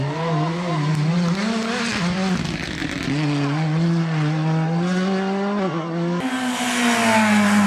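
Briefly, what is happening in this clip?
Rally car engine at high revs, its note rising and dropping with throttle and gear changes.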